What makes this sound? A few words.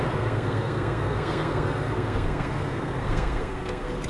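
bus engine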